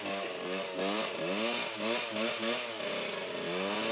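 Trail motorcycle engine revved in quick repeated throttle blips, its pitch swinging up and down a few times a second, then one longer climb in revs near the end.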